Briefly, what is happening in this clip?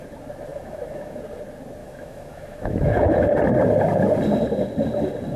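Underwater sound of a diver breathing on an IDA-59M rebreather.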